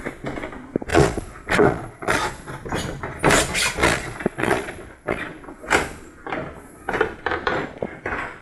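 Footsteps climbing a wooden spiral staircase: an uneven run of hollow thuds on the treads, heaviest about one to one and a half seconds in.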